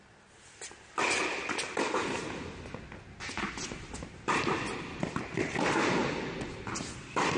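Tennis rally on an indoor hard court: a series of sharp pops as the ball is struck by rackets and bounces on the court, each followed by an echoing tail in the hall.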